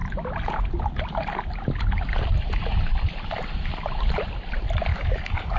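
Small waves lapping and splashing against a rocky lake shore, quiet and irregular, with a low wind rumble on the microphone.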